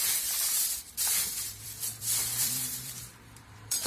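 Plastic trash bags rustling and rubbing as a long iron pipe is pushed in among them inside a trash container, with a sharp knock of the pipe near the end.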